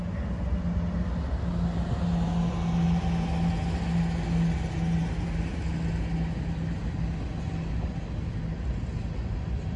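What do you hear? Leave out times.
Norfolk Southern freight train rolling past with a loud, steady rumble of wheels on rail.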